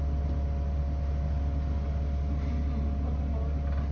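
City bus engine running with a steady low drone and a faint, steady higher whine above it.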